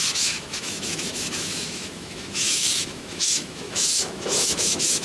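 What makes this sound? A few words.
cloth rubbing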